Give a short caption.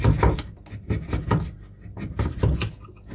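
Hand saw cutting across a small wooden block.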